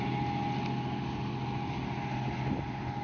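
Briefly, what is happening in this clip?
John Deere 5210 Gear Pro tractor's three-cylinder diesel engine running steadily while pulling a tillage implement through the soil.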